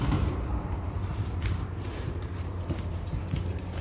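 Yorkshire terrier puppies scrabbling over newspaper and the wire crate's edge and pattering on a hard floor: scattered light clicks and rustles, over a low steady hum.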